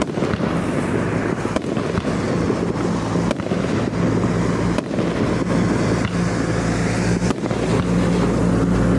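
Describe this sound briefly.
Absolute Fireworks 'Battle Royale' 36-shot firework cake firing, with shots and aerial bursts following one another in quick succession.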